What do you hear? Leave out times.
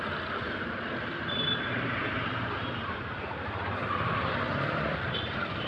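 Busy road traffic of buses and cycle rickshaws with repeated vehicle horns.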